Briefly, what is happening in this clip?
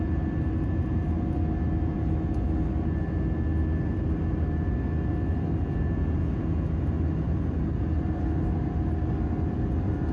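Steady cabin noise inside an Airbus A320 in flight: a constant drone of the jet engines and rushing air, with a few steady hums running through it.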